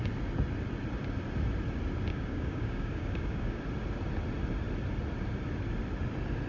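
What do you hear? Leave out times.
Blizzard wind blowing hard and steadily.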